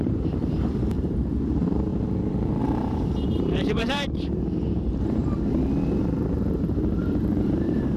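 Motorcycles riding off in a group, heard from a moving rider's camera: a steady, loud engine rumble mixed with wind noise on the microphone. A short wavering, higher-pitched sound comes about four seconds in.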